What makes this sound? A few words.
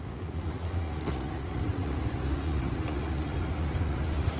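traffic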